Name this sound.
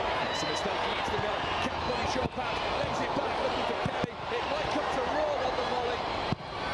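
crowd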